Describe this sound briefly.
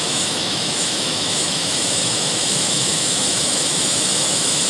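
Steady high-pitched hiss of outdoor background noise.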